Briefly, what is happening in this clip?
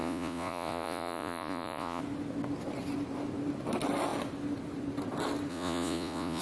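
Scissors cutting around a circle in a sheet of paper: faint, irregular snips with the rasp of the blades through the paper.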